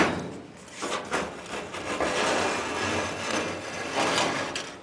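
A straightedge knocking down onto the sheet-metal cab roof of a 1963 Chevy C-10 pickup and then rubbing along it, being laid across the panel to check a dent.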